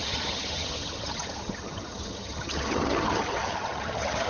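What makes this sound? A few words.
waves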